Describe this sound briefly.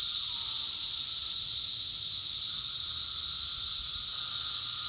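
Chorus of 17-year periodical cicadas: a loud, steady, high-pitched whine from a great many insects.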